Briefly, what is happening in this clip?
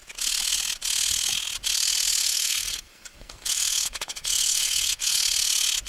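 Coarse P100 sandpaper rubbed by hand across the face of a round wooden blank, a first rough pass to smooth the surface.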